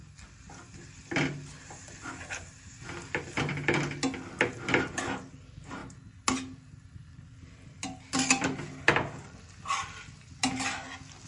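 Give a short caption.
Flat steel spatula scraping and knocking against a frying pan as a thick masala is stirred, over a steady sizzle of frying.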